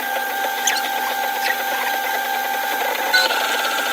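Entina Tina2S compact 3D printer running a print: its stepper motors give steady high tones while the print head moves, with small clicks and ticks. The tones shift about three and a half seconds in, as the sped-up footage jumps ahead.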